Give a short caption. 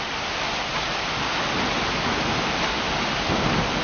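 Heavy autumn rain falling steadily on wet pavement and tree leaves: a dense, steady hiss that drops out briefly a few times.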